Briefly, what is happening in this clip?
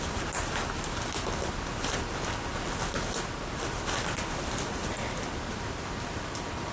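Puppy chewing a crumpled wrapper.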